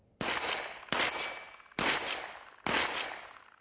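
Four 12-gauge shotgun shots from a Fabarm P.S.S., fired in quick succession a little under a second apart. Each shot is followed by a high metallic ring that dies away.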